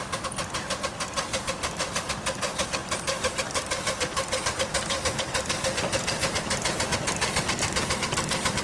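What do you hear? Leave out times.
Miniature steam locomotive hauling a passenger train, its rapid, even chuffing beats growing steadily louder as the train draws near.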